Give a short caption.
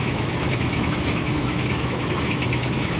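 Metro station concourse ambience: a steady mechanical hum with a faint, fast, even ticking over it.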